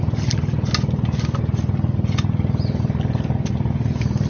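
A steady low motor drone with a fine, even pulsing, with a few faint light ticks about a second in and again a little later.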